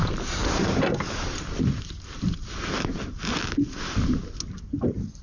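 Irregular small knocks, clicks and rustles of fishing tackle and a freshly caught horse mackerel being handled against a small boat's gunwale, over a low steady rumble.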